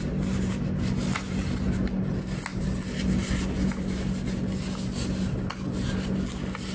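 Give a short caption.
Origami paper being folded and creased by hand on a tabletop: soft rustling, scraping and small crinkly clicks as the folds are pressed down, over a faint steady low hum.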